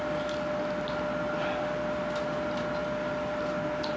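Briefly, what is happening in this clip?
A steady hum with the scattered faint clicks and scrapes of a carving knife cutting into a wooden block, a few sharper clicks standing out among them.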